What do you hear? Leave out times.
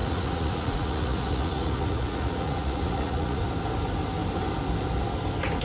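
Hot-air rework station blowing at maximum airspeed, a steady hiss, while a BGA chip is lifted off the motherboard.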